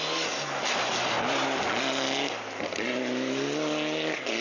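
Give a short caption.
Rally car engines at full throttle on a snow stage, in three separate passes. First a car accelerating, its revs climbing and dropping again through several gear changes; after a sudden cut a green Volvo 240 sliding sideways past with its engine held steadily at high revs; after another cut a Peugeot rally car revving hard as it pulls away.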